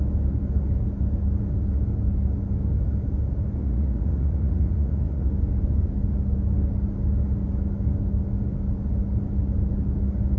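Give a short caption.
Steady low drone and hum of a container ship's engine and machinery while underway, with no change in speed or load.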